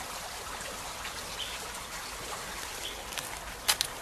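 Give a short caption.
Steady rushing outdoor ambience over the pond, heard as trickling or running water.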